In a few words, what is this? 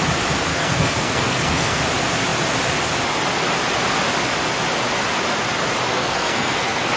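noise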